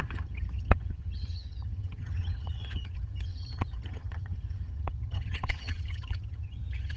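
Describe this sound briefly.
Water sloshing and splashing at the boat's side as a gull struggles with a hooked fish at the surface, with scattered knocks and short high squeaks now and then over a low rumble.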